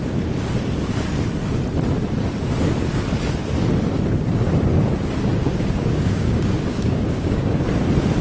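Wind buffeting the microphone, a steady low rumble, over the wash of choppy waves on open water.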